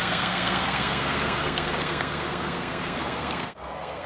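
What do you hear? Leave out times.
Car engines running close by with a steady low drone.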